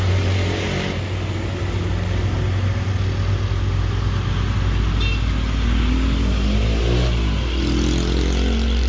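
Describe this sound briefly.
Heavy truck diesel engine running with a steady low hum.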